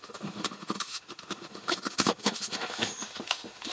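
Light, irregular clicks and scratching of a small screwdriver on the screws of a plastic WiFi smart socket, and of its plastic housing being handled as the circuit board is taken out.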